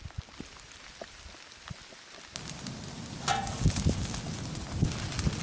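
Light rain: scattered raindrops tapping on a metal pot lid. About two seconds in, a louder steady patter of rain sets in over a wood fire, with sharp crackles from the burning sticks.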